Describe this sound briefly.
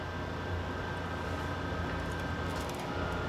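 Stator wrecker running with a steady hum while it pulls copper windings out of an AC compressor stator.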